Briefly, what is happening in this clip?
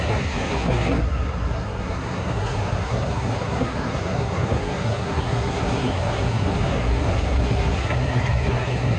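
4x4 vehicles driving slowly through deep water in a flooded stone tunnel.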